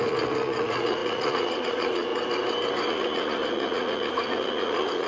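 Electric stand mixer motor running steadily at medium-low speed, its wire whisk beating egg whites in a stainless steel bowl until foamy, with a steady high whine.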